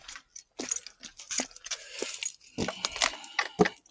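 Irregular clicks and rattles of a hex key working a screw in the handle bracket of a hoverboard go-kart conversion frame, metal tool against metal and plastic, with a few louder knocks about three seconds in.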